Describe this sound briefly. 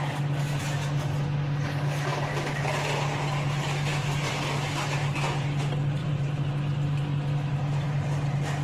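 Sauce bubbling at a simmer in a nonstick frying pan, stirred with a plastic spatula, under a steady low machine hum from a kitchen appliance.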